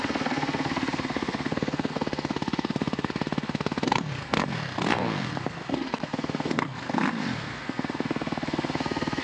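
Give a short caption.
A 2020 Kawasaki KX250F dirt bike's single-cylinder four-stroke engine running steadily.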